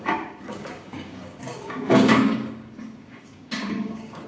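Hands working the plastic fill valve inside a ceramic toilet cistern: a few sudden clunks and rattles, the loudest about one and a half seconds in and another near the end.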